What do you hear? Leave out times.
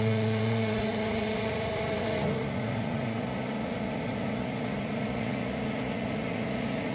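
Rag press baler's motor and hydraulic pump running with a steady hum.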